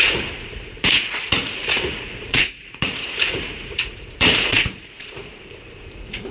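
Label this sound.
gunshots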